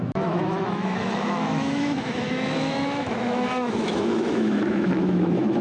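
Citroën C3 rally car's engine revving hard under acceleration, its pitch climbing for about three seconds. Two quick drops in pitch a little past the middle mark gearshifts, and then it runs lower and steadier.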